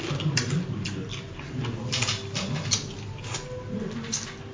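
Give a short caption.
Chopsticks and a metal spoon clicking and scraping against a metal serving tray as food is picked up, in a quick, irregular run of light clicks.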